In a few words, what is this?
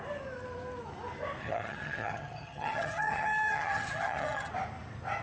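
animal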